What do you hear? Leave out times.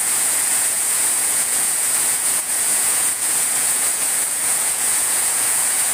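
Heavy rain pouring down steadily, a loud even hiss with no letup.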